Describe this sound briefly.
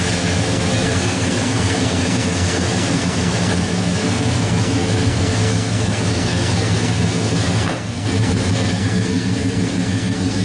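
1964 Pontiac GTO's 389 V8 idling steadily.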